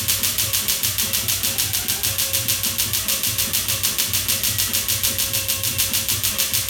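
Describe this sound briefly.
Tattoo-removal laser handpiece firing pulses into a tattoo on the skin.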